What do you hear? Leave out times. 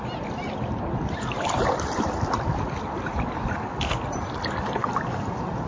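Kayak being paddled: a double-bladed paddle dipping and pulling through the water, with water washing and dripping off the blades.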